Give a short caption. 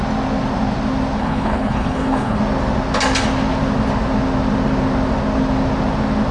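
Steady low hum of a large moored Japan Coast Guard survey ship's machinery running, with a few even drone tones over a wash of noise.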